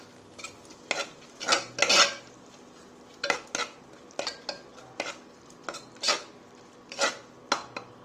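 A metal spoon scrapes and knocks against the inside of a pressure cooker in a series of irregular strokes. It is stirring thick onion-tomato masala that is being sautéed on low heat until its raw smell cooks off.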